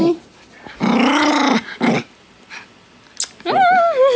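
Small dog grumbling and whining: a rough grumble that rises and falls about a second in, then a higher, wavering whine that slides down in pitch near the end.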